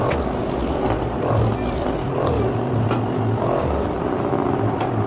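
Percussion massage gun running against a person's back and shoulder, a steady low buzz whose strength wavers as the head is pressed in and moved over the body.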